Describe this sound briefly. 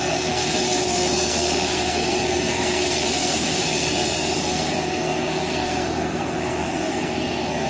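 Kubota diesel engine of a homemade crawler rotary tiller running steadily under working load while the machine tills a muddy rice field. The running sound is even and smooth.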